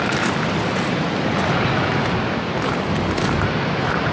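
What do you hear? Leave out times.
Storm wind and rain: a steady rushing noise on the microphone, with scattered light clicks.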